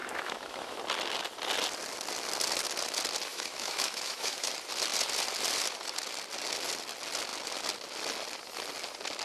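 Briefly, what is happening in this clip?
Steady, crackly rush of wind and airflow over the microphone from a moving two-wheeler.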